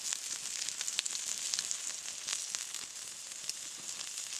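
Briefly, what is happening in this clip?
Pork steak sizzling hard in a hot pan over an open fire, with the fat flaring into flames and scattered crackles.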